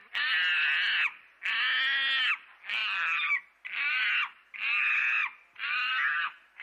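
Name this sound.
chimpanzee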